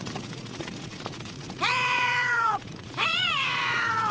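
An elderly woman crying 'Help!' twice, each a long, wavering, drawn-out cry, over the steady crackle of a house fire.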